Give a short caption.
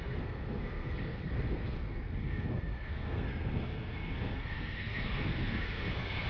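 Airbus A320 jet airliner on final approach with its gear down, passing low overhead. Its engines make a steady rumble with a thin high whine, and the sound grows gradually louder.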